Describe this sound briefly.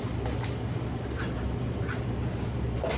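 Paper packaging being handled, a receipt envelope and the box.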